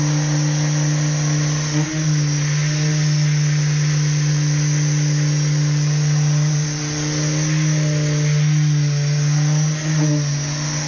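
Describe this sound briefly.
Electric car polisher running steadily, heard only faintly as a low, even hum.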